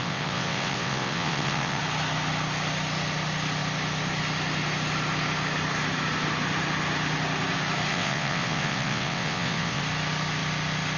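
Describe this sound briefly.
Engine of the aerial work lift idling steadily, a constant hum that keeps the hydraulic boom powered while the basket is held up at the pole.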